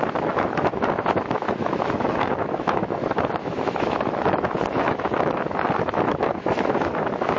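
Wind buffeting a microphone held out of a moving passenger train's window, over the steady running noise of the coach on the track.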